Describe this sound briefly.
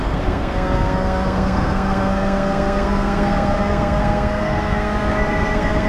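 Kawasaki Z800's inline-four through an Akrapovic exhaust under way.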